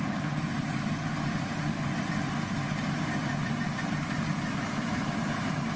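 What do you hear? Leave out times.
New 200 Turbo Srikosak tracked combine harvester running steadily while cutting rice, its engine giving a strong, even low hum.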